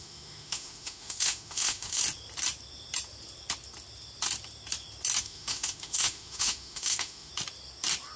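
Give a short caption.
A machete chopping and knocking at bamboo.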